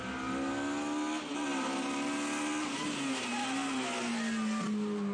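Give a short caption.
Honda Civic race car driven hard past at high revs, its engine note climbing as it comes out of the bend, briefly dipping a couple of times.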